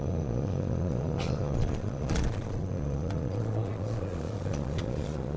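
Steady engine drone and road noise of a tour coach heard from inside the cabin while it drives along, with a couple of brief clicks about one and a half seconds in.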